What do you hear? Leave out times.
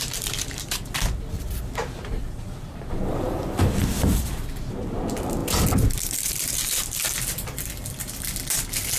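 Crinkling and rustling of trading-card packaging and cards being handled, with scattered light clicks and a few heavier knocks.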